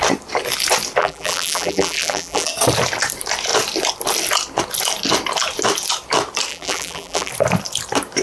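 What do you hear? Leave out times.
Close-miked chewing of a mouthful of spring-vegetable bibimbap.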